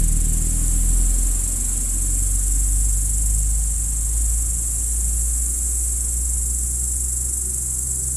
route du col du Chat, Bourdeau, France - Au crépuscule
Au bord de la route du col du Chat au dessus du lac du Bourget les insectes du talus, sauterelles vertes, passage d'une moto en descente et de voitures, la nuit arrive . enregistreur DAT Teac Tascam DAP1, extrait d'un CDR gravé en 2006 .
France métropolitaine, France, 9 September 2006, 20:00